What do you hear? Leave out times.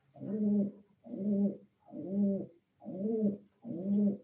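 Domestic pigeons cooing.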